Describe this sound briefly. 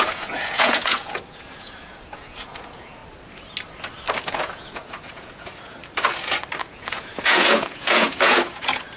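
Hard plastic clattering, scraping and clicking in irregular bursts as a crash-damaged park/turn lamp and headlight assembly is worked loose by hand from a Chevy Suburban's front end.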